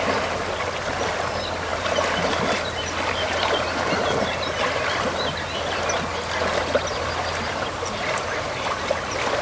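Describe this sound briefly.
A dense, continuous chorus of many small, distant animal calls.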